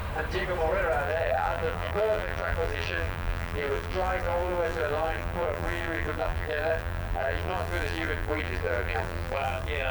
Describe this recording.
british motorcycle grand prix 2022 ... moto three qualifying two ... dpa 4060s on t bar on tripod to zoom f6 ...